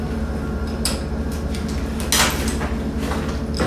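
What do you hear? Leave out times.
Small metal parts clicking and rattling against a metal cart frame as hardware is fitted by hand.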